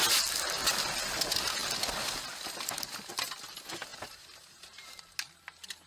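A car crashing off the road into bushes and trees: a loud rush of impact and branches lasting a couple of seconds, with the windshield cracking and glass and debris clinking. Scattered snaps and clicks follow as the car comes to rest in the branches.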